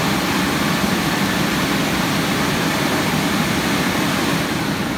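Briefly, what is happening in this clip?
Rollover car wash's dryer blowers running.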